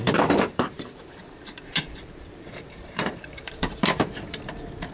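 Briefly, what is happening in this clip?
Hand-disassembly of a monitor stand's plastic-and-metal swivel base: a screwdriver prying and scraping at the parts, with irregular clicks, knocks and rattles as they are worked loose and handled.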